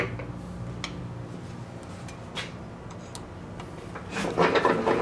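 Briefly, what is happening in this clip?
A few light clicks.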